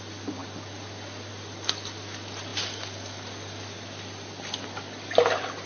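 Steady low hum and hiss of aquarium equipment, with a few light knocks and one louder, brief handling noise near the end.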